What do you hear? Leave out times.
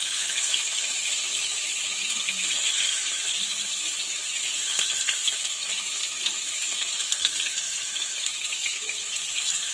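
Frying in hot oil in a metal wok (kadai), stirred and scraped with a metal spatula.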